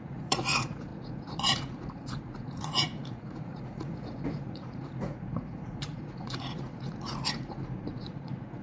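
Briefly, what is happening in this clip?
Close-up eating sounds: chewing a mouthful of rice and bitter melon, with a metal spoon scraping and clinking against the plate several times.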